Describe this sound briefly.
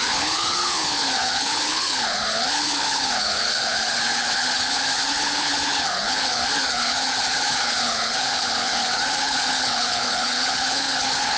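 FPV quadcopter's brushless motors and propellers whining loudly, heard close up from the onboard camera. The buzzing pitch rises and falls again and again as the throttle changes.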